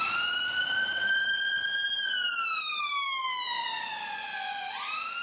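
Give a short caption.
Emergency vehicle siren on a passing car with flashing blue lights, wailing: a single tone that slides slowly down and up.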